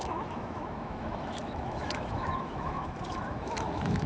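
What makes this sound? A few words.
sea lion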